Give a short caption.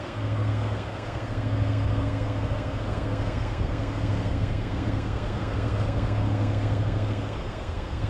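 Powerboat engines running as boats cruise past: a steady low engine hum that swells and fades in loudness, over a wash of water and wind noise.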